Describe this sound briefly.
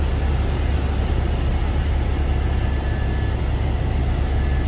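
Helicopter in flight heard from inside the cabin: a loud, steady drone with a heavy low throb and a thin, steady high whine above it.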